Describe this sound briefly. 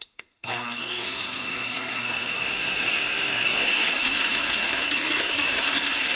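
Electric hand mixer running, its beaters whipping cream in a stainless steel bowl.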